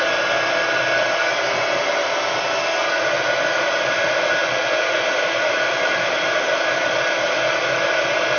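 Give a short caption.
Handheld embossing heat gun running steadily, blowing hot air to melt embossing powder on stamped cardstock: a steady fan whir with a faint motor hum.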